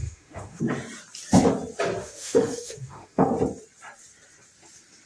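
Goats moving about in the hay bedding of a barn pen: a run of short, irregular animal noises and rustles, loudest in the middle, dying down near the end.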